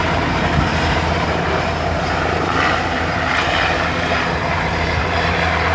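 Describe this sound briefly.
Helicopter hovering and holding position, its rotor and engine making a steady drone.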